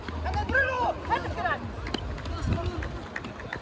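Futsal players shouting and calling to each other over running footsteps, with short sharp knocks of shoes and ball on the hard court.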